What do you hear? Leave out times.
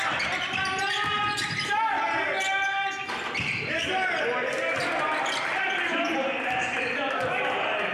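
A basketball bouncing on a hardwood court during live play, with the voices of players and spectators echoing in a large gym.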